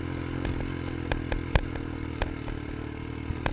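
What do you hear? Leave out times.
Quad ATV engine running and revving as it is ridden over sand dunes, its pitch rising and falling.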